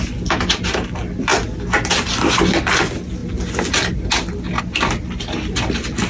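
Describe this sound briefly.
Small scissors snipping through paper in short, irregular cuts, with the paper rustling as it is turned.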